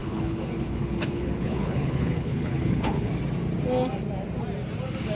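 A tractor's diesel engine running steadily at low speed, with indistinct voices talking over it.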